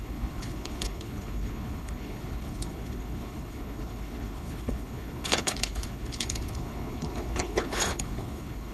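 Light metallic clinks and jingling of steel coil springs and needle-nose pliers being handled on a workbench, scattered at first, then in short clusters about five and a half and seven and a half seconds in.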